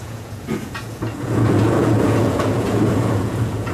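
Vertically sliding chalkboard panel being pushed up in its frame: a rumbling slide lasting about two and a half seconds, after a couple of light knocks.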